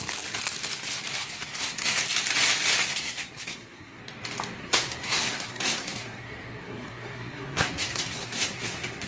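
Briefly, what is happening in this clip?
Clear plastic clothing bags crinkling and rustling on and off as they are handled and opened.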